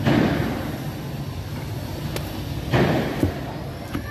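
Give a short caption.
A large knife slicing and chopping through a tuna on a thick wooden chopping block.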